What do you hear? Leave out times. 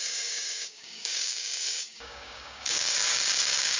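Electric arc welding on steel plate.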